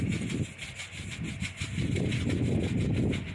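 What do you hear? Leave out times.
Tractor-drawn blueberry harvester running.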